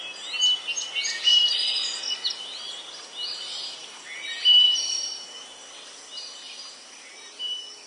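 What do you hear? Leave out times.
Many birds chirping and calling over a steady background hiss.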